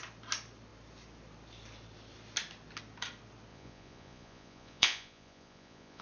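Metallic clicks from the lock of a 1620 wheellock pistol being worked by hand: a few small clicks in the first three and a half seconds, then one louder, sharp snap about five seconds in.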